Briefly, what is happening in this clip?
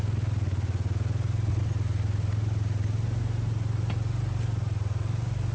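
Polaris Ranger 570 EFI side-by-side's engine running with a steady low drone, under the loud rush of a fast stream over rocks.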